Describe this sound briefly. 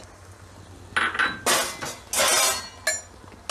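Steel ladle clinking and scraping against the inside of a pressure cooker pot while scooping out boiled chickpeas.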